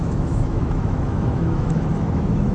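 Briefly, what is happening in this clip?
Steady road and engine noise heard inside a car's cabin while it drives at highway speed, with a few faint clicks.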